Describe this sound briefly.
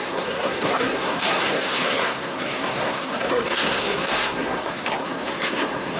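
Busy restaurant kitchen ambience: steady background noise with frequent clinks and knocks of utensils and dishes, under a murmur of voices.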